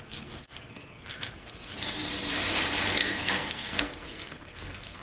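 Danish paper cord being pulled through the seat weave and rubbing against the other wraps: light rustling, then a longer sliding hiss about one and a half seconds in that lasts a couple of seconds before easing back to rustles.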